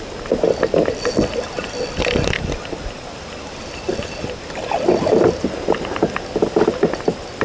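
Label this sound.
kayak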